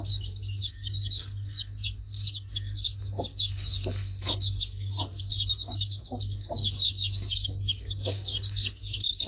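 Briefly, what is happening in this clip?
Domestic chicken chicks peeping continuously, many high, short, downward-sliding chirps overlapping in a constant chorus. Scattered sharp taps and a steady low hum run underneath.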